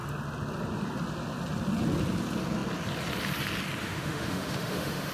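Distant jet noise from Dassault/Dornier Alpha Jet twin-turbofan trainers flying aerobatics: a steady rushing rumble whose hiss grows brighter about halfway through.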